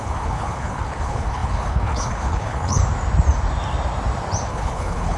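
Outdoor ambience: a small bird gives short high chirps every second or two over a steady low rumble. A few sharp clicks come close together near the end.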